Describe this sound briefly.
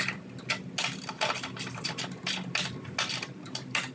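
Hand ratchet clicking in quick runs while driving 8 mm bolts into the top of a lawn mower engine.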